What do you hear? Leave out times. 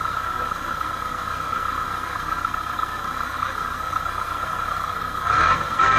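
Tractor's diesel engine idling, with a steady high whine over a low rumble.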